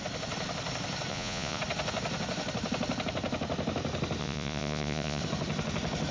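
CH-47 Chinook tandem-rotor helicopter flying low overhead, its rotors beating in a rapid, even rhythm that grows steadily louder.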